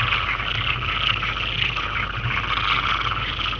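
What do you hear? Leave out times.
A dense chorus of many frogs calling together, a steady trilling mass of fast pulsing calls, over a low steady hum.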